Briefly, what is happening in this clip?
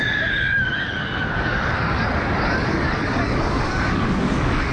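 Steady rushing wind blasting the camera microphone on a moving Banshee inverted roller coaster train, with riders screaming.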